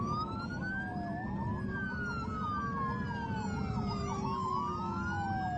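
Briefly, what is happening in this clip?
Several police sirens wailing together, their slow rising and falling sweeps overlapping, over steady road noise.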